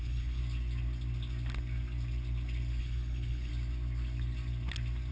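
Dishwasher running its wash cycle, heard from inside the tub through a waterproof camera case: a steady low hum from the pump motor under the hiss and splash of water thrown by the spinning spray arm. Two sharp ticks stand out, about one and a half seconds in and near the end.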